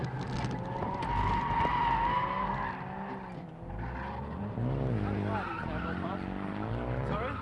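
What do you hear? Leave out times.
Car engine revving hard and dropping back again and again, with tyres squealing as the car slides, heard from inside the open cockpit.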